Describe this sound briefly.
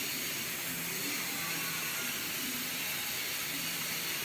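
CNC waterjet cutter's high-pressure jet hissing steadily as it cuts through a thin metal sheet, the spray blasting into the water of the catch tank beneath.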